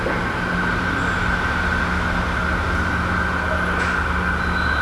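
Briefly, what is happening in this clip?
Residential room tone: a steady low hum and rumble under an even hiss.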